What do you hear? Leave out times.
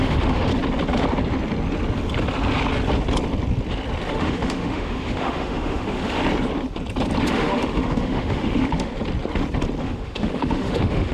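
Mountain bike ridden fast over a dirt and gravel trail: a steady rush of wind and tyre rumble with frequent knocks and rattles from the bike over bumps.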